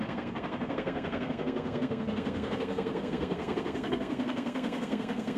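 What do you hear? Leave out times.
GWR King class four-cylinder 4-6-0 steam locomotive No. 6024 King Edward I passing loudly under steam on a climbing bank.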